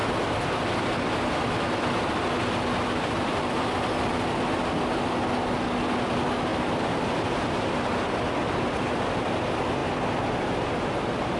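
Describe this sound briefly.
Steady, loud mechanical rushing noise from running truck machinery, with a faint steady hum under it for most of the time.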